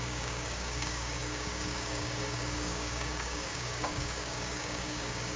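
Skewers of pork fillet, bacon and potatoes sizzling steadily on a hot electric grill set to full power, with the steady rush and hum of an electric fan behind it. A few light clicks as metal tongs touch the skewers and grate.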